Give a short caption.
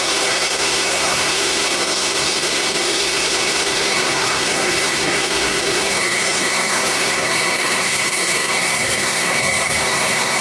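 Boeing 777 twin-engine jet on final approach with gear down.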